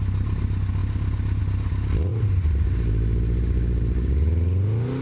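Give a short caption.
Yamaha XJR1300's air-cooled inline-four engine through an aftermarket Delkevic exhaust silencer, free-revved while the bike stands still.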